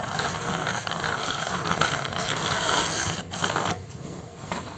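Small electric motor and plastic gears of a wired-remote toy car running with a rough, rattling whir, which stops about four seconds in with a click or two.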